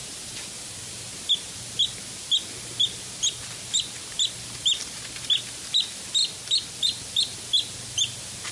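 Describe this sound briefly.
Newborn Muscovy duckling peeping.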